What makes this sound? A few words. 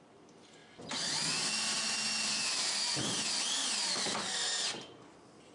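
hand saw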